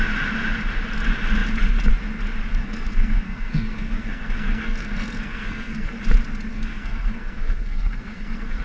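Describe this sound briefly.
Mountain bike descending dirt singletrack at speed: steady tyre and wind noise on the camera's microphone, with the bike rattling and a few sharp clicks over bumps.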